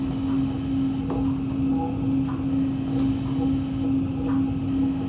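Electric potter's wheel running with a steady motor hum, with a few faint clicks as wet hands work the clay on the spinning wheel head.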